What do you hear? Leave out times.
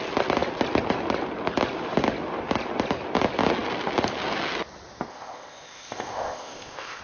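New Year's Eve fireworks.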